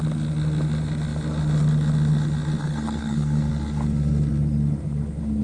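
A steady low mechanical hum with several pitched tones that swell and fade a little, over a faint hiss.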